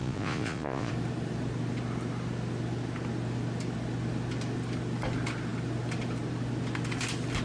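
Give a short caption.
Knife scraping and clicking against aluminium foil and a metal baking sheet, with foil crinkling, as the blade is worked under the membrane on the back of a rack of pork ribs.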